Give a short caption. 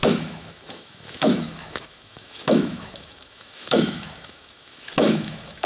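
Axe chopping into a standing dead tree.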